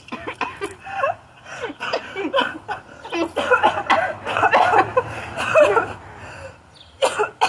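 Women laughing hard, broken up by coughs and spluttering breaths, in uneven bursts that are loudest in the middle.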